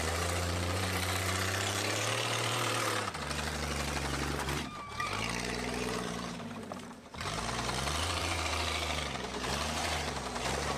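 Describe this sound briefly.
AMC Eagle's engine revving up and down as the car drives along a rutted dirt trail, its pitch rising and falling several times, with a few abrupt breaks.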